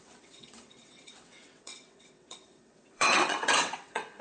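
Plate and kitchenware clattering on the table: a loud clatter about three seconds in and another near the end, after a quiet stretch with a faint steady hum.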